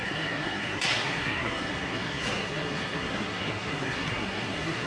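Steady outdoor background noise: a low, even rumble with a faint, high, steady whine over it and a brief hiss about half a second in.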